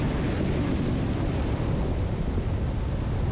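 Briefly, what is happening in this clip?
Strong wind buffeting the microphone in a loud, steady low rumble, with surf washing up the beach underneath.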